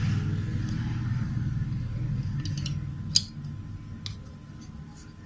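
Small sharp clicks from a Whirlpool washing-machine door-lock switch being handled as its lever is pushed down to close the contacts. The loudest click comes about three seconds in and another about a second later, over a low steady hum.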